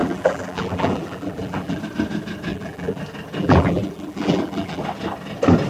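A small open fishing boat's hull on a choppy sea, with water sloshing against it and irregular hollow knocks. The two loudest knocks come about three and a half and five and a half seconds in.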